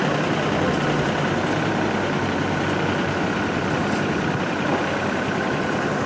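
Steady machinery drone with a faint, steady high whine beside a parked Airbus A320 airliner and its ground equipment at the gate.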